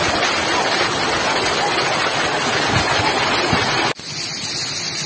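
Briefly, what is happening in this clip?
Shallow river rushing steadily over a stony bed.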